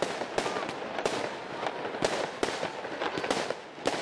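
Zeus Fireworks Avenger barrage firing, a quick uneven run of sharp shots and bursts, about three a second, over a constant crackling hiss.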